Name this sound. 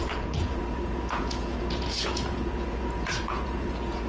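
dog claws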